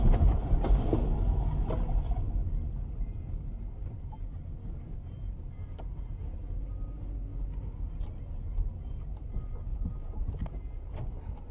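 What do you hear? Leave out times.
Road and engine rumble heard inside a moving car's cabin through a dashcam microphone.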